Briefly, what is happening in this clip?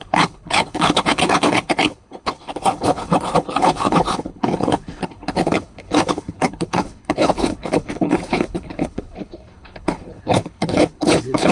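A pointed metal tool scraping crusted dirt and rust off a 2003 Toyota Land Cruiser 120's bare sheet-steel floor pan, in quick rough strokes with a few short pauses.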